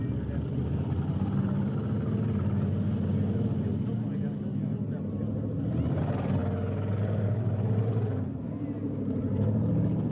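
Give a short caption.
Several demolition derby cars' engines running and revving in the arena, with voices mixed in.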